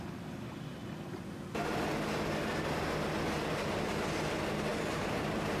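Steady low engine drone of a large ship. A loud rushing noise cuts in abruptly about two seconds in, as at an edit, and stops sharply at the end.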